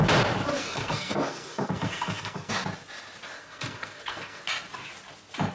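A physical struggle: a loud knock and scuffling at the start, then smaller knocks, wooden chair creaks and rustling that thin out as a person is held down on a wooden chair and tied to it with rope.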